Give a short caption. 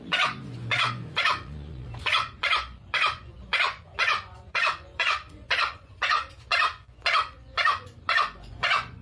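Green junglefowl lure calls.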